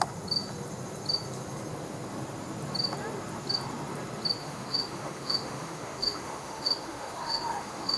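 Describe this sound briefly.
A cricket chirping.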